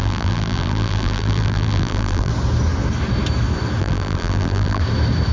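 Steady low rumble of an Amtrak passenger train in motion, heard from inside the passenger car, with a few faint clicks; a faint high whine comes in about halfway through.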